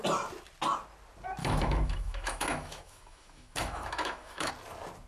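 A heavy cell door thudding shut and being fastened: a run of knocks and thumps, the deepest about one and a half seconds in and another about three and a half seconds in.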